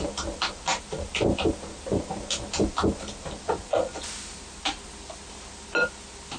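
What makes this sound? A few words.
whisk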